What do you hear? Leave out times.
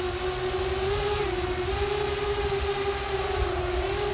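Cinelifter octocopter drone with eight Xnova 2812 motors and 8-inch three-blade props in flight: a steady buzzing hum whose pitch wavers slightly.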